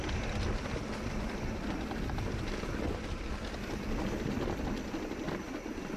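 Mountain bike riding fast down a dirt forest singletrack: steady rolling tyre noise over leaf litter and roots with a low rumble and the bike rattling, broken by a few sharp knocks from bumps.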